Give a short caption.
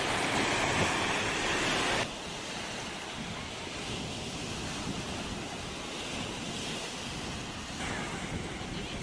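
Small sea waves breaking and washing up on a sandy beach, a steady rush that swells and eases, with wind buffeting the microphone. The sound jumps abruptly in level a few times where separate shots are joined.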